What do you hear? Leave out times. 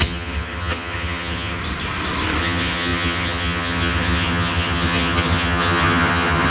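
Fresh moringa leaves rustling and snapping as they are picked off their stems by hand into a steel bowl.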